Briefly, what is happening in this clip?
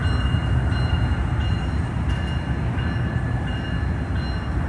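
Freight train's diesel locomotives running with a steady low rumble and faint whining tones.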